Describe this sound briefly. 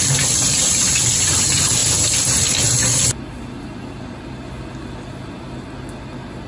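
Kitchen tap running hard as a squid is rinsed under the stream over a stainless steel sink.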